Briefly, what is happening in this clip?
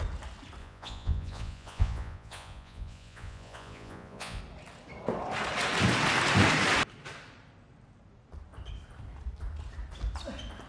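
Table tennis rally: the celluloid ball clicking off the bats and the table in quick irregular knocks.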